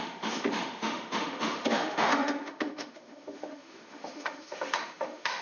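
Irregular clicks, taps and scrapes of hand work on a metal drawer-slide channel being positioned and fixed in the base of a kitchen cabinet, busiest about two seconds in.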